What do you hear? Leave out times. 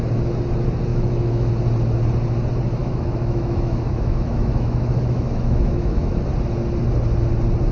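Steady rush of water pouring over a low river dam, with wind buffeting the microphone and a faint steady hum underneath.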